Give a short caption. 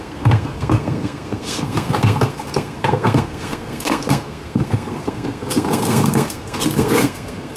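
A cardboard shipping box being opened with scissors and handled: a run of irregular snips, scrapes, taps on the cardboard and crinkling of packing tape.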